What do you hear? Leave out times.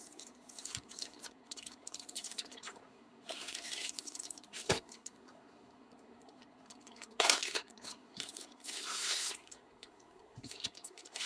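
Plastic poly bag crinkling and rustling as it is handled, in irregular bursts.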